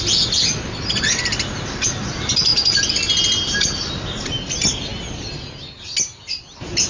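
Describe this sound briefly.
Many small caged birds chirping and twittering continuously in an aviary, a dense chorus of short, high calls.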